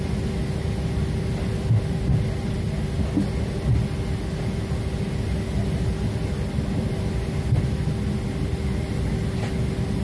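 Steady hiss and hum of a parked Boeing 767-400ER's cabin air conditioning, with one steady tone, heard from inside the cabin. A handful of brief knocks, mostly in the first half.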